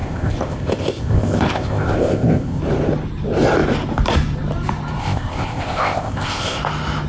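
Cardboard packaging being opened and handled: soft sliding and scraping of the box, with a few light clicks and taps as the parts are lifted out of the foam insert.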